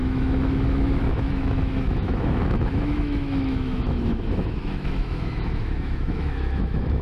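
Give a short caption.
Honda CBR250R's single-cylinder engine under way, heard from the rider's seat with wind rushing over the microphone.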